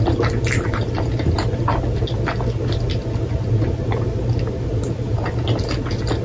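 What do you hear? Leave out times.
Close-miked chewing of a mentaiko rice ball wrapped in nori: steady mouth-closed chewing with many small, crisp clicks and wet mouth sounds.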